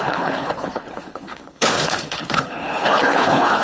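A banana frozen hard in liquid nitrogen is smashed on a lab bench. It shatters with a sharp crack about two seconds in, followed by a few smaller clatters of brittle pieces.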